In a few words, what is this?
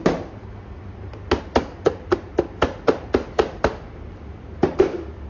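hand tapping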